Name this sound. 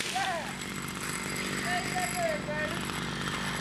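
chainsaw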